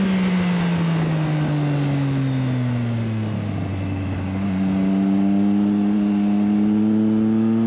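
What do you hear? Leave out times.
Triumph Trident 660's inline three-cylinder engine under way.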